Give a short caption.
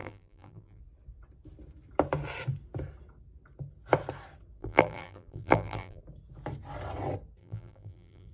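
Kitchen knife chopping broccolini stems on a wooden cutting board, with the blade also scraping across the board.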